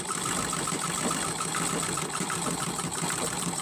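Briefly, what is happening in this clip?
Sewing machine running steadily, its needle stitching through a quilt in a fast, even rhythm as the quilt is guided by gloved hands in free-motion quilting.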